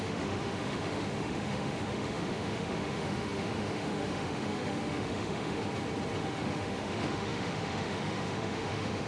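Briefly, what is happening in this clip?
John Deere S770i combine harvester running steadily at work, with its six-cylinder diesel and threshing machinery making a constant dense drone and several held tones.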